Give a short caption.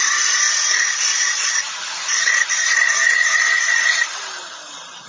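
Electric drill spinning an abrasive grinding disc against a rusty steel knife blade: a loud grinding hiss. The motor's whine falls and rises again several times as the blade is pressed in and eased off.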